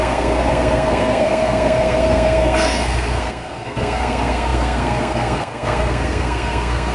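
Steady low mechanical rumble with a faint steady hum that fades about two and a half seconds in, dipping briefly a few times.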